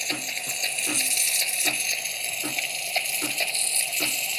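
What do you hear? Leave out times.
Ascaso Dream Up thermoblock espresso machine's steam wand venting steam.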